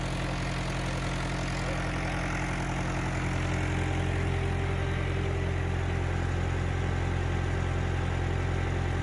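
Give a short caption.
Mahindra 575 tractor's four-cylinder diesel engine running steadily at about 1400 rpm, driving a PTO generator that powers a 15 hp water-pump motor.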